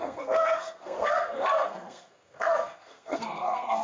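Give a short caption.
Jack Russell terriers barking excitedly in quick, irregular bursts of one to three barks, their usual frantic greeting for someone coming home.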